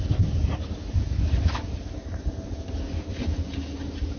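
Wet sandpaper (2000 grit) rubbing by hand over a plastic headlight lens, faint scratchy strokes under a steady low rumble.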